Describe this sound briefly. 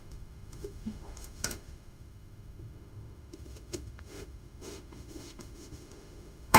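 Small knocks, clicks and scrapes of a kitchen knife prying loose the cut-out mouth pieces of a carved pumpkin.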